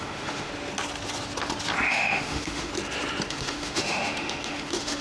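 Printed sheets of paper handled and turned at a lectern: two short, soft rustles about two and four seconds in, among scattered light ticks, over a faint steady room hum.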